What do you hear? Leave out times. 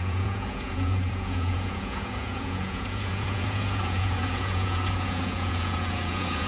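Diesel engine of heavy earthmoving machinery running steadily.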